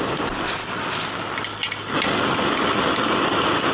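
A 1962 Primus brass paraffin pressure stove burning after pre-heating and pumping: a steady rushing noise with irregular crackles and pops. It dips for a moment, then comes back louder about two seconds in.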